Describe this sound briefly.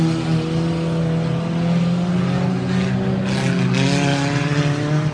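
Several unlimited banger race cars' engines running hard around the track, their pitches rising and falling as they accelerate and pass, with noisier stretches a couple of times.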